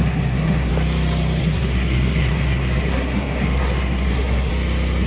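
Pressure washer engine running steadily at an even pitch.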